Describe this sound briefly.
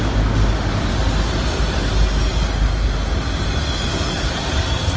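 A freight train's autorack cars rolling past: a steady rumble of steel wheels on the rails, with scattered sharp clicks.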